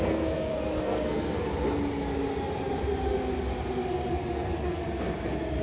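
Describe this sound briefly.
Electric commuter train heard from inside the passenger car: a steady running rumble with irregular clicks of the wheels over rail joints.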